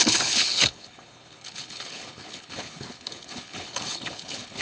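Plastic packaging bags crinkling and rustling as parts are handled in a cardboard box: a loud crinkle in the first second, then quieter rustles and small ticks.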